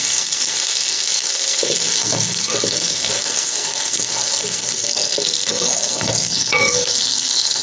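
Sliced onions sizzling in hot oil in an aluminium pot, lightly frying, stirred with a wooden spatula. A steady high sizzle, with a few knocks of the spatula against the pot, the sharpest near the end.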